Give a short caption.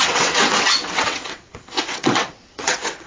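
Long inflated latex modelling balloon being twisted and handled close to the microphone: continuous squeaking and rubbing of the rubber.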